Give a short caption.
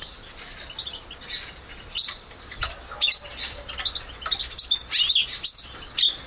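Goldfinch mule, a goldfinch × canary hybrid, singing: runs of quick twittering notes and fast trills, in phrases broken by short pauses.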